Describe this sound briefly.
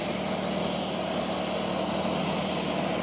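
Boeing 737 twin jet engines at idle thrust as the airliner taxis: a steady hum with a faint, thin whine above it.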